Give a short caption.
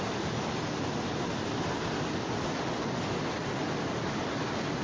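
Swollen, muddy river in flood: a steady, loud rush of fast, churning water.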